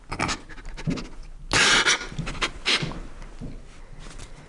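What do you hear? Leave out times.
A man crying: about half a dozen sharp, gasping sobbing breaths at uneven intervals, without words.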